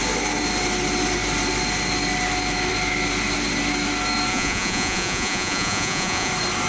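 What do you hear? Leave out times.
Solid-wall pipe extrusion line running.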